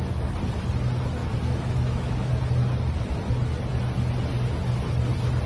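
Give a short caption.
A boat's engine running at a steady low hum, with water rushing past the hull and wind on the microphone.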